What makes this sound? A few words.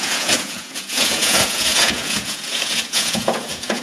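masking paper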